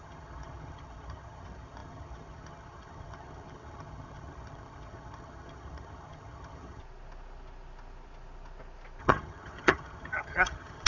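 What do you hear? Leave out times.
Steady low hum of a car's idling engine heard from inside the stopped car's cabin.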